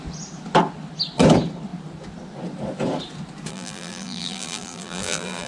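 Plastic wiper scuttle (cowl) panel being pried off a Saab 9-5: two sharp plastic snaps about half a second in and half a second later, the second the louder, then softer clicks and rustling as the panel is worked loose. Birds chirp faintly.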